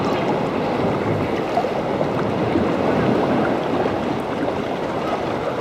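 Sea water sloshing and splashing steadily around a sea kayak in a swell.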